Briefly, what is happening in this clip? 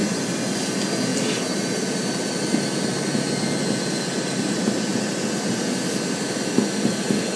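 Parker Sonnet fountain pen's gold-plated steel nib writing quickly across paper without stopping: faint scratching with small, irregular ticks from the strokes, over a steady low hiss.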